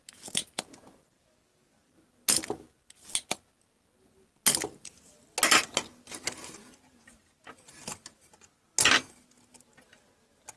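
Spring-loaded desoldering pump firing and being re-cocked: sharp clicks and snaps at irregular intervals, the loudest right at the start and another about eight and a half seconds in.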